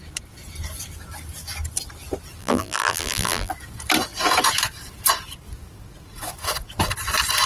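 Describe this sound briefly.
Scattered plastic clicks and rattles as hands work a wiring-harness connector loose at the radiator cooling-fan relay.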